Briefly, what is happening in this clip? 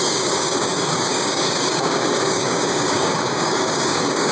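Steady rush of churning water in a stainless-steel immersion washing tank for aloe leaves, kept turbulent by recirculation, with water spraying in the washing line.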